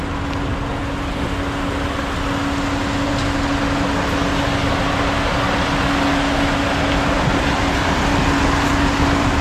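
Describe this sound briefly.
Steady engine drone with a constant low hum, heard on the car deck of a docked catamaran ferry whose machinery is running at berth.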